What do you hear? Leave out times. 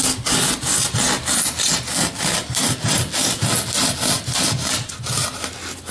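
A knife blade sawing back and forth through rigid foam insulation board in rapid rasping strokes. It is a plain cold blade, not a hot knife, so it tears rather than melts its way through the foam.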